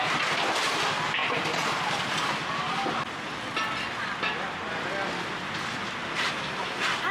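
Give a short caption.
Busy outdoor market ambience: people talking, a steady hiss of street noise and scattered knocks and clatter.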